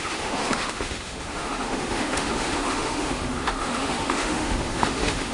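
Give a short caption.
Mountain bike rolling down a rough trail: tyre noise over dirt and rock, broken by frequent sharp knocks and rattles from the bike.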